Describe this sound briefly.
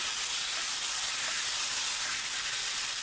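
Beef steak sizzling in a hot non-stick frying pan, with teriyaki sauce just added to the pan: a steady frying hiss, with a few faint clicks as tongs shift the meat.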